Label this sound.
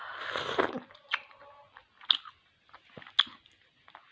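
eating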